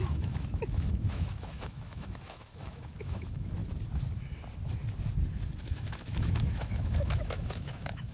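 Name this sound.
running footsteps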